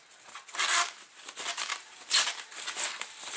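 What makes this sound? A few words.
plastic wrapping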